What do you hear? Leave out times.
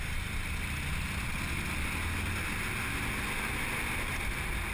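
Steady wind and road noise over a bicycle-mounted action camera's microphone while riding in traffic, with a vehicle engine humming faintly underneath.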